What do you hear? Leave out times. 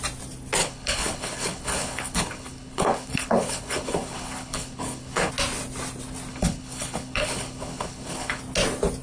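Plastic rolling pin rolling out yeast dough on a floured wooden board, with irregular light knocks and clicks as the pin and hands work the dough. A faint steady low hum sits underneath.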